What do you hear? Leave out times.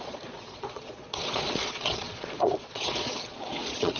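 Rustling of aronia bush leaves and branches during handpicking, with a few sharp snaps.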